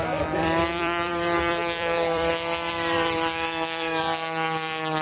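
Aerobatic airplane's engine droning steadily as it flies past, its pitch sinking slowly.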